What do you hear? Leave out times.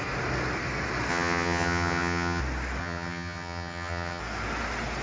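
Cargo boat's engine running with a steady low drone that shifts in pitch and level a few times, over the rush of water churning along the hull. The engine is working to push the boat through a sluice gate against the incoming tide.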